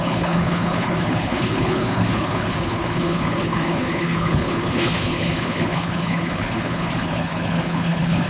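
JCB Fastrac 4220 tractor's 6.6-litre six-cylinder diesel engine running steadily at low revs as the tractor moves slowly with a folded rotary tedder on its linkage. A short hiss about five seconds in.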